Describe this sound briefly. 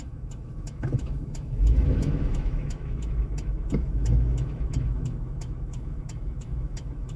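Turn-signal indicator clicking steadily inside a stopped car's cabin over a low engine and traffic rumble.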